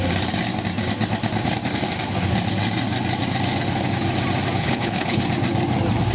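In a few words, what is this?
car engine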